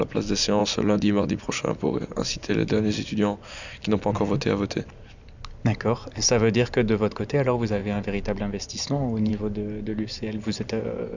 Centre, Ottignies-Louvain-la-Neuve, Belgique - Social elections
Julien Barreau is the main representative of a social list called Geronimo. This list defends students rights nearby the rector.
Ottignies-Louvain-la-Neuve, Belgium, 18 March 2016